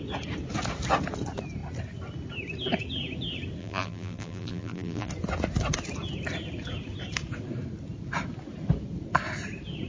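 A dog running and playing across a grassy yard close to the camera, over a steady low rumble of movement with scattered sharp ticks. Short runs of high, falling chirps come three times.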